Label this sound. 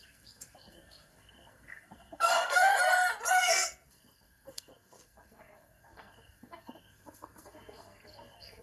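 rooster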